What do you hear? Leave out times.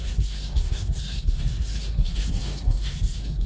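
Steel santoku blade stroked back and forth on a Naniwa 3000-grit whetstone: a quiet, rhythmic scraping rub of repeated strokes.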